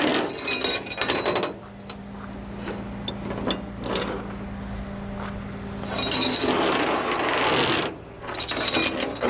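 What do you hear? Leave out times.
Tow straps and metal J-hooks clinking and scraping across the steel diamond-plate deck of a rollback tow truck as they are handled, in several bursts. Under them, the truck's engine idles steadily.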